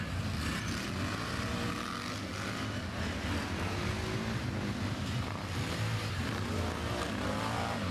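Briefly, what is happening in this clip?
Quad (ATV) engines running at close range, a steady low rumble whose pitch rises and falls several times as the throttles are worked.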